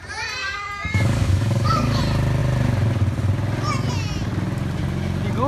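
A motorcycle engine running steadily, starting about half a second in, with young children's high-pitched calls over it.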